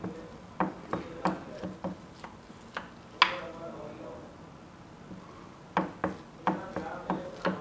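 Kitchen knife cutting through set coconut barfi in a glass baking dish, the blade tapping and knocking against the glass in short runs of sharp taps, several a second, with one louder knock about three and a half seconds in.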